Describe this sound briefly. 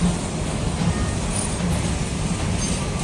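Freight train wagons rolling past, a steady rumble of wheels on rails with a repeated clickety-clack as the wheels cross rail joints.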